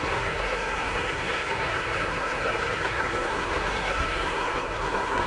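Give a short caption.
High-pressure drain jetting machine running steadily while its jet hose sprays water inside a blocked floor-trap chamber, flushing out debris.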